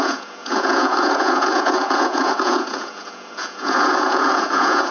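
Rolling pin rolled over chocolate malt grain in a plastic zip-lock bag, crunching and cracking the grains. Two long strokes with a short pause between them.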